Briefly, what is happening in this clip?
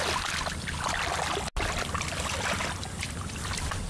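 Shallow muddy water sloshing and splashing irregularly as hands and feet grope through it for fish, with small trickles and scattered splashes.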